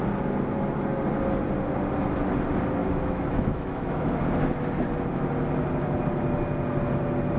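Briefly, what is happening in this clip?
Mitsubishi Fuso PDG-AA273KAN city bus heard from inside while under way. The engine and driveline note slowly rises and falls in pitch.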